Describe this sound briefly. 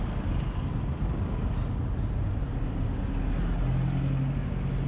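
Motorcycle riding in road traffic, heard through a camera mounted on the bike: wind rushing over the microphone and the engine running.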